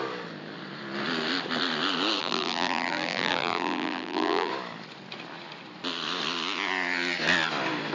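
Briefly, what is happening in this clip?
Motocross dirt bike engines revving hard and shifting, the engine notes rising and falling again and again as bikes accelerate and ease off around the track.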